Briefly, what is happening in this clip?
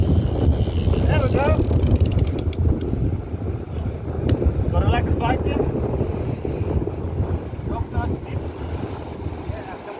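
Wind buffeting the microphone over surf breaking on a rocky shore, with faint voices now and then.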